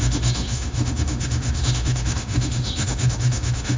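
Pencil scratching quickly back and forth on paper in short repeated strokes, shading a drawing's dark area solid.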